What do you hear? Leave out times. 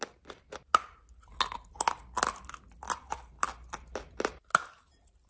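Chalk coated with clay paste being bitten and chewed.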